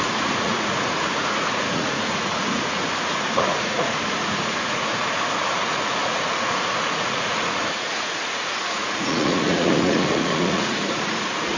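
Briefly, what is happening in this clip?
Steady rain falling in a thunderstorm.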